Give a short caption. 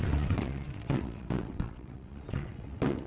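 Aerial fireworks shells bursting in a series of booms.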